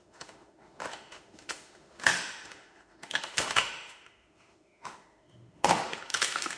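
Clear plastic packaging crinkling and crackling as it is pulled open by hand, in irregular crackles that are densest about two-thirds of the way in.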